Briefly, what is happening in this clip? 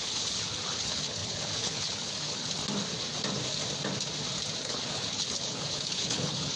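Drum concrete mixer running, with stone and concrete churning in its rotating drum: a steady rushing noise with occasional knocks.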